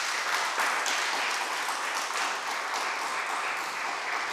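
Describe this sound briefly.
Audience applauding.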